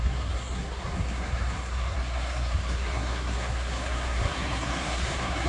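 Cascading fountain with arcing water jets splashing, a steady rush that sets in just after the start, over a steady low rumble.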